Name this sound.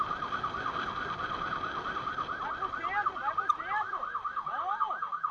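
police siren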